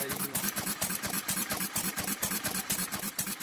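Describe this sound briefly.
Sekiya 'Best' single-cylinder stationary oil engine (hatsudoki) running steadily, its exhaust beating in an even rhythm.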